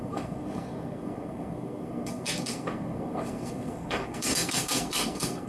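Detented rotary volts-per-division switch on a Tektronix 7603 oscilloscope's vertical plug-in being turned, giving a quick run of about half a dozen clicks about four and a half seconds in. There is a single click at the start and another about two and a half seconds in.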